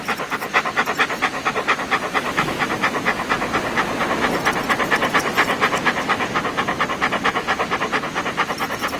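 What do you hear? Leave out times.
A dog panting quickly and steadily in an even rhythm.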